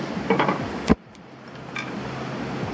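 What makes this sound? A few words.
oil lamp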